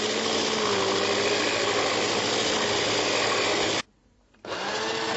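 Electric hand mixer running steadily with a motor hum, its beaters whisking eggs with sugar in a plastic bowl. It cuts out about three and a half seconds in and starts again about half a second later.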